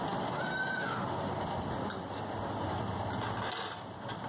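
Pencil drawing on paper, with a sharp click about two seconds in and a brief rustle and knock near the end as the paper drawing book is picked up and moved. A steady background rumble runs underneath.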